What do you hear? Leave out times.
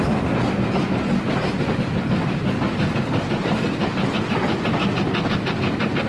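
GWR 2-8-0T heavy freight tank locomotive No. 5239 passing close under steam.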